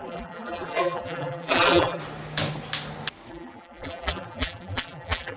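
A steel pot knocks on a gas hob's grate, then a quick run of sharp clicks, about three a second, as a burner knob is turned: the hob's spark igniter lighting the gas.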